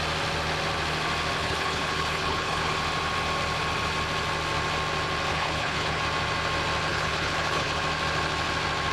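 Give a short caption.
Ford 8730 tractor's six-cylinder turbo diesel engine running steadily under load while pulling a reversible plough through stubble.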